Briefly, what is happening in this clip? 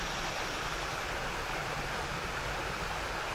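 Small waterfall rushing steadily over a low rock ledge into a river.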